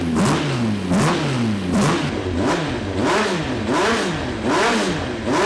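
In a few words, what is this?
motorcycle engine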